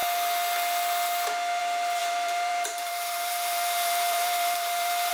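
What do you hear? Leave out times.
Arc welding on a steel dozer blade.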